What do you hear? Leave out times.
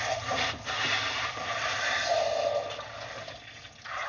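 Garden hose spray nozzle spraying a steady hissing jet of water onto raw pig intestines to rinse them.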